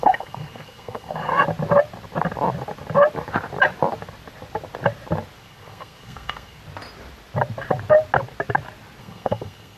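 Handling noise from a handheld vacuum cleaner's plastic floor brush and wand moved about on a tiled floor: irregular clicks, knocks and short scrapes in two bursts, with the motor not running.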